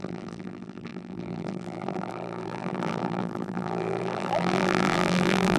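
Subaru Impreza rally car's turbocharged flat-four engine revving hard as the car slides through a dirt corner and comes closer. The engine grows steadily louder and is loudest as it passes close about four and a half seconds in.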